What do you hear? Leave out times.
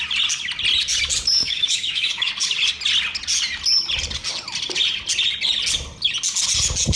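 A flock of budgerigars chattering without pause, with many high calls overlapping.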